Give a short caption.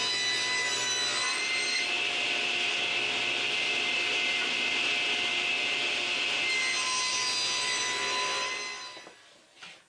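Table saw fitted with a glue-line rip blade running and ripping a board lengthwise.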